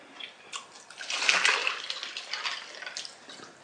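Juice poured from a plastic bottle into a drinking glass, a splashing pour lasting about two seconds.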